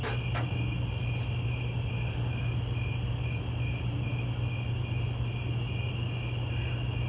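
Crickets chirping: one in a steady, even pulse while others trill continuously at a higher pitch, over a steady low hum. A single faint click comes under half a second in.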